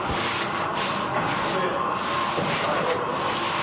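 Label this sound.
spatula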